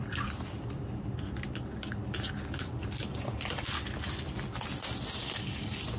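Plastic shrink-wrap being peeled and torn off a boxed album by hand, crinkling with scattered sharp crackles.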